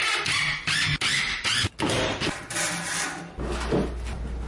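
DeWalt cordless drill driving screws into the wall in short bursts, with sharp clicks between. Near the end, quieter rustling and knocks of wrapping-paper rolls being slid into a wall-mounted holder.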